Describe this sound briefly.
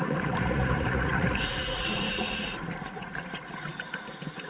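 Scuba diver breathing through a regulator underwater, six breaths in all: each a short hiss as air is drawn through the regulator.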